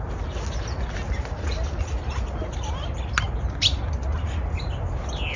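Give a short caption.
Small aviary finches chirping and twittering, many short high calls one after another.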